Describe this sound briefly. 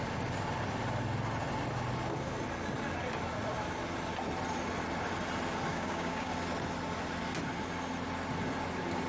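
Busy street background: running vehicle engines and traffic mixed with people's voices, steady throughout.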